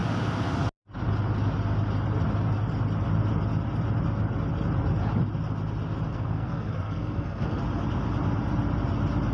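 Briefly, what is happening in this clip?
Bus running on the road: steady diesel engine hum with road noise.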